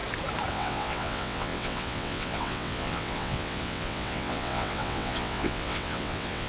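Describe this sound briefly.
Underwater sound on a coral reef, picked up by a camera in the water.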